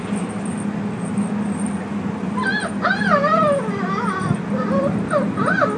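Young white Korean dog whining in high, wavering whimpers for about three seconds, starting about two and a half seconds in, frustrated at a ball stuck out of reach under a container.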